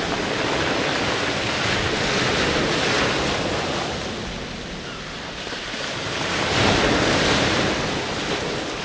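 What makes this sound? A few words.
aquarium water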